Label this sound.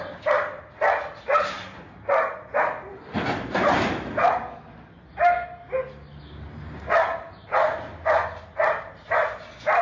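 dog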